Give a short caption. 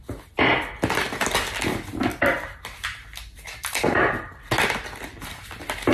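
A deck of tarot cards being shuffled by hand: repeated short rustles and slaps of the cards.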